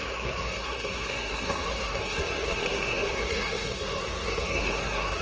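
Electric motor and gear whine of a radio-controlled scale crawler truck, steady with small shifts in pitch. A short click at the very start.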